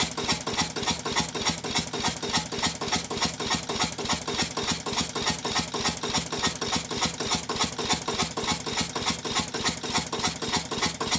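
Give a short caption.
1937 Ruston & Hornsby 1XHR single-cylinder horizontal diesel stationary engine running steadily, with an even, regular firing beat.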